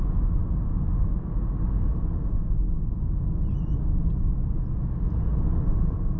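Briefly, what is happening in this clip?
A car driving steadily along a street, heard from inside the cabin: a constant low rumble of road and engine noise.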